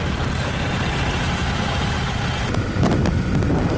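Honda C90 single-cylinder four-stroke engines running steadily, with wind on the microphone; about three seconds in the sound steps up louder into the engine and wind noise of riding.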